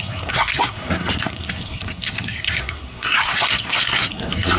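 A puppy's paws splashing in shallow paddling-pool water: scattered small splashes and drips, then a busier burst of splashing a little after three seconds in.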